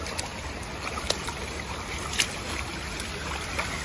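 Steady low wind rumble on the microphone over shallow water, with a few faint splashes of rubber boots wading through the runoff.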